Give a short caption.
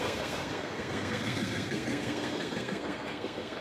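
Empty tank cars of a long freight train rolling past, with a steady clickety-clack of wheels over rail joints.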